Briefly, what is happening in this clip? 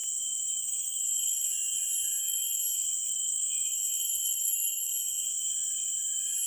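Chorus of tropical forest insects: steady high-pitched buzzing at several pitches at once.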